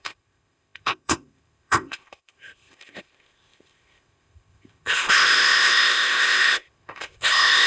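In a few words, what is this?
cordless drill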